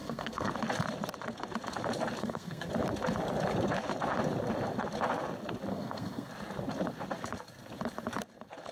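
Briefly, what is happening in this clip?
Mountain bike descending a rocky dirt trail: tyres crunching over dirt and stones, with a constant irregular rattle and clatter of the bike over rocks and roots.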